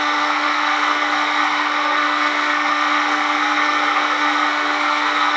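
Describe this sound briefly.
Electric heat gun running steadily, its fan blowing hot air as an even rushing noise with a constant hum, shrinking sealant-lined heat-shrink tubing over a soldered wire splice.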